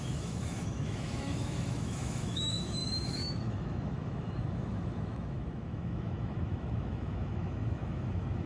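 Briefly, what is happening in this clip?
NJ Transit MultiLevel coaches rolling past on the rails.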